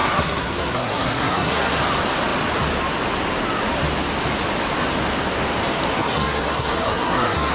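Ocean surf breaking and washing up the sand in a steady, even wash. Distant beachgoers' voices are faintly mixed in.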